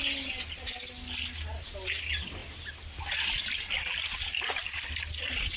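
White-eared bulbul giving repeated sharp chirping calls, thickest in the second half: the alarm of a parent bird with someone close to its nest.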